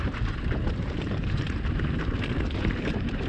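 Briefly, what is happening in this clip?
Mountain bike rolling down a rocky dirt singletrack: a steady low rumble of wind buffeting the camera microphone and tyre noise, with constant small clicks and rattles from the bike over stones.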